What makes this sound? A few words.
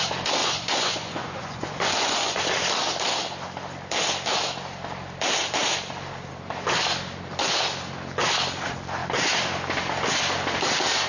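handgun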